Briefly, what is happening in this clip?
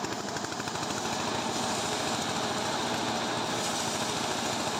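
Diesel-powered rice threshing machine running.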